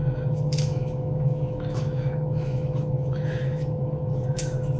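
Outer petals being pulled off a rose by hand: a few short, soft rustles and snaps as bruised petals come away, over a steady low hum in the room.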